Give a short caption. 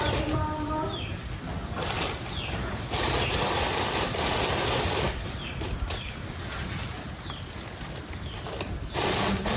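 Plastic shopping bags rustling and crinkling in three bursts as vegetables are pulled out of them.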